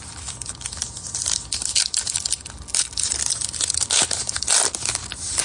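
Foil trading-card pack wrapper being crinkled and torn open by hand, in irregular crackling, ripping bursts starting about a second in.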